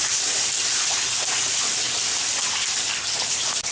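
Steady rain falling: an even hiss with faint scattered ticks of drops.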